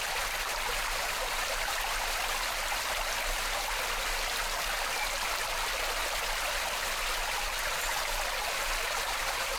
Forest stream New Zealand 02
Forest stream New Zealand
water, field-recording